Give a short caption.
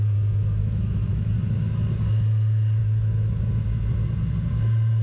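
Motorcycle engine running at steady revs while riding, a constant low drone, with bouts of low wind rumble on the microphone a few times.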